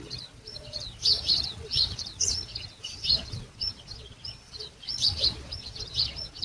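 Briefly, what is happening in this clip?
Baby birds in the nest begging.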